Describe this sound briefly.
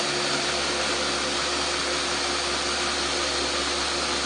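Countertop blender running steadily, grinding raw cashews with nutritional yeast and spices into a dry meal: a loud, even whir.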